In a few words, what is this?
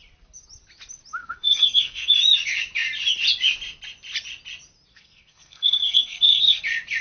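myna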